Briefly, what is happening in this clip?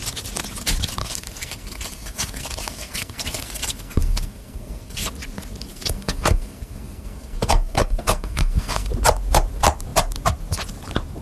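Hands squishing, stretching and poking soft slime, making rapid runs of sticky clicks and pops that come in clusters with short quieter gaps between.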